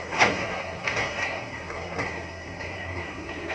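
Knocks and scraping as charred debris and loose metal in a fire-gutted Hitachi EX200 excavator's engine bay are handled, with one louder knock about half a second in, over a steady low hum.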